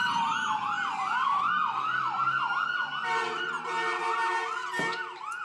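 Ambulance siren passing, a fast yelp repeating about three times a second over a slower wail that falls in pitch and then rises again. About three seconds in, a steady pitched blast joins for about a second, and a single knock comes near the end.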